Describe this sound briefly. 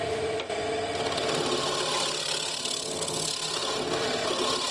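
A scraper cutting the bottom of a cherry bowl spinning on a wood lathe: a continuous rasping scrape, with a steady humming tone that comes and goes. It breaks off briefly a few times.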